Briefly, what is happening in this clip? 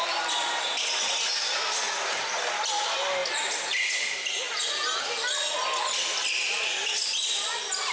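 A basketball being dribbled on a hardwood gym floor, with sneakers squeaking and indistinct shouts from players and onlookers, all echoing in a large gym.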